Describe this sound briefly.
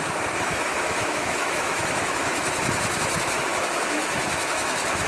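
Pastel crayon rubbed back and forth over paper in continuous colouring strokes, a steady scratchy rustle.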